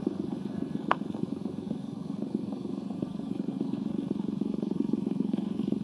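Engine of a large radio-controlled model plane running steadily as the plane rolls along the runway, a rapid buzzing drone that grows a little louder in the second half. A single sharp click about half a second in.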